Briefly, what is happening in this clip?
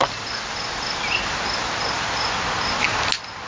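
Spyderco Delica 4 lockback folding knife worked one-handed: sharp clicks of the blade snapping open and shut.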